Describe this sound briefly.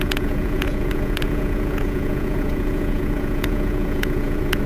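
Mercedes-Benz Citaro Facelift city bus engine idling steadily at a stop, with a constant hum over the engine's rumble and a few short clicks.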